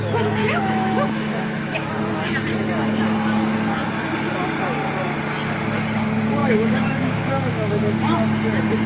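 Distant voices and a dog barking now and then, over a steady low hum.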